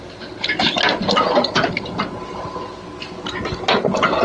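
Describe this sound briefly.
Paper dona making machine running, its pressing dies clicking and knocking in irregular clusters over a faint steady hum.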